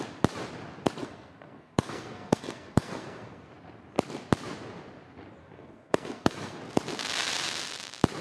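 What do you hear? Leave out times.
Tropic TB62 firework shooting and bursting overhead.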